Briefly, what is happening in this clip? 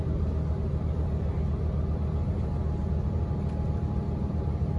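Inside the cabin of a 2017 Gillig BRT transit bus under way: the engine and drivetrain run steadily over road noise, with a faint whine above them.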